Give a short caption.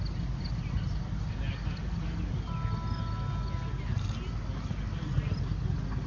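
Outdoor arena ambience with a steady low rumble of wind on the microphone and a horse's hoofbeats, with faint voices.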